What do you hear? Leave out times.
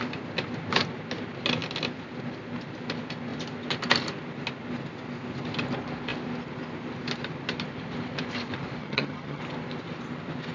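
Irregular light clicks, taps and clatters of plastic parts as a fuel pump module is handled and turned in gloved hands, over a steady low hum.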